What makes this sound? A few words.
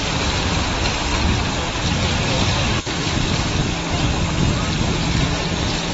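wind and waves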